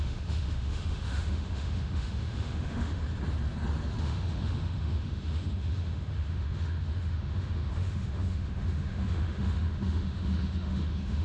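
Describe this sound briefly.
Freight cars (tank cars and a covered hopper) rolling past close by: steel wheels on rail making a loud, steady rumble.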